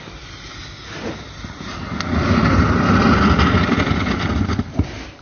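Exothermic (thermite) welding charge igniting and burning at a ground-rod cable connection: a rushing, crackling fizz that builds over about two seconds, stays loud for about two seconds, then dies away near the end.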